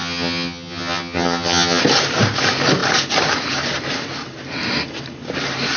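Hand mixing and kneading flour into a soft yeast dough in a bowl: rustling and squishing, with a few soft knocks against the bowl about one and a half to three seconds in.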